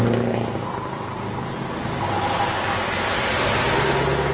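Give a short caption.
Scania 164 V8 truck engine pulling under load.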